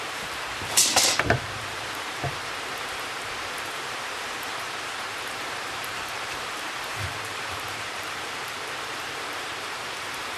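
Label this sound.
hiss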